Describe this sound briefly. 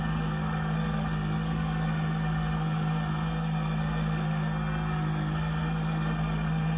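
Rallycross car's engine idling at a perfectly steady, even pitch, heard through the onboard camera.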